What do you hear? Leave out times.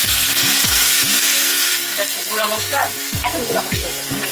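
Whole spices, dried red chillies and fried onions sizzling in hot oil in a large aluminium pot, stirred and scraped with a wooden spatula.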